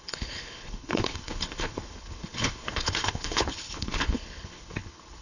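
Folded paper instruction manual rustling and crinkling as it is handled and turned over, in scattered soft crackles.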